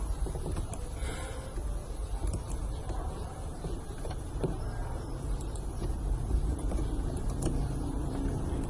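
Steady low background rumble, room noise picked up by the microphone, with a few faint scattered clicks.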